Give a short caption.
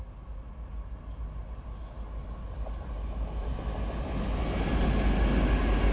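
Union Pacific diesel freight locomotives leading a manifest train as it approaches.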